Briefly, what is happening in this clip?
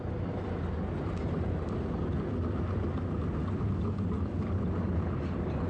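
A city tram passing close by.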